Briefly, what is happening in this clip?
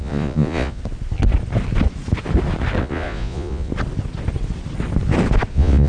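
Irregular knocks, thumps and rubbing of a clip-on lapel microphone being handled and fastened to a speaker's clothing.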